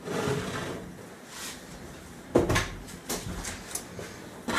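A few knocks and clanks of a stainless-steel roasting pot and its domed lid being handled, with a sharper metal clank near the end that leaves the lid ringing.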